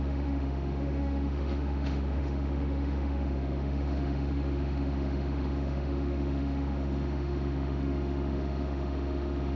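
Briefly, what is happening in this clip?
A working machine's engine running steadily.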